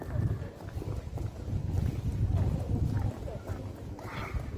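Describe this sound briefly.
Street ambience while walking: low, irregular thuds of footsteps and phone handling, with faint voices of people nearby.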